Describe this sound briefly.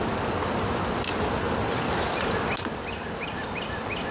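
Steady buzzing of honeybees swarming over an open hive box packed with bees.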